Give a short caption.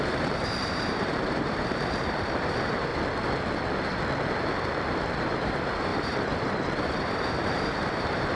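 Easystar 2 RC model aircraft in flight, heard from its onboard camera: a steady rush of air noise with a thin high whine that wavers slightly in pitch.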